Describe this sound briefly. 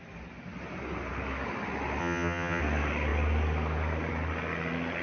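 Road traffic.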